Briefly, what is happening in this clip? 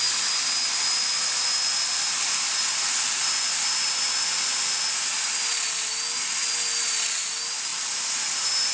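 Festool Domino joiner cutting mortises: the motor starts up with a high whine and runs steadily, its pitch sagging in two pairs of brief dips as the cutter plunges into the wood.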